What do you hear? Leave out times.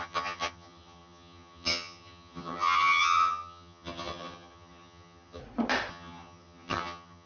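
A spoon clinking and scraping against a glass bowl as oats, whey protein and cocoa powder are stirred together, in many separate knocks and clicks.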